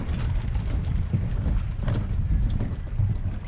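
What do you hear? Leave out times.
Wind buffeting the microphone in a steady low rumble, with a few light knocks and clicks.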